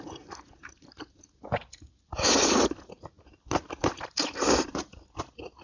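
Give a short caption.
Close-miked eating.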